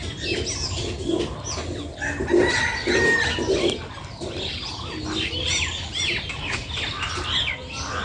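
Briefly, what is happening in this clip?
Birds chirping all through, mixed with chickens clucking and a rooster crowing.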